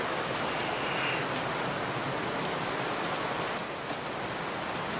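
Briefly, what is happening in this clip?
Steady rushing of a fast-flowing creek, with a few faint sharp ticks over it.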